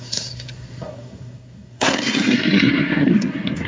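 A single rifle shot about halfway through from a bolt-action Mauser K98k converted to 7.62x51mm NATO, followed by a long echo rolling away.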